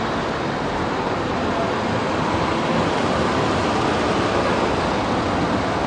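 Wind blowing across the camera's built-in microphone: a steady rushing noise with a flickering low rumble, growing slightly louder.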